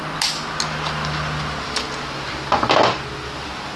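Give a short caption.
Metal clinks and knocks of hand tools against a steel oil drain pan.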